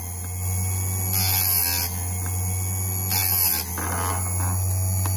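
Electric chainsaw-chain sharpener running with a steady motor hum, its grinding disc grinding a cutter tooth twice, about two seconds apart.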